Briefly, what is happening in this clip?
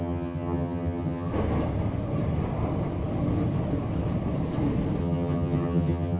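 Running noise of a Hankyu commuter train heard from inside the car in a subway tunnel: a steady rumble of wheels on rail.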